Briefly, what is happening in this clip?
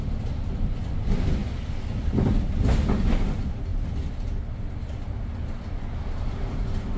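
Hyundai New Super Aerocity city bus with its C6AF CNG engine running and pulling away, heard from inside the cabin.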